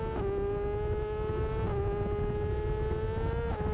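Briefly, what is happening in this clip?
Racing motorcycle engine running hard, heard from on board the bike.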